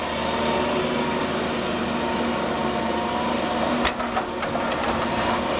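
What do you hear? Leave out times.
Doosan DX180 LC excavator working: the diesel engine and hydraulics run steadily with a faint whine over the engine note.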